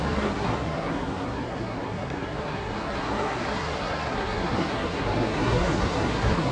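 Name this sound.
ocean waves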